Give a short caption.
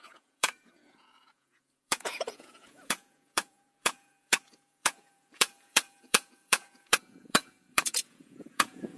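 Hammer blows on metal, most likely the parts of an outboard motor being broken apart for scrap aluminium.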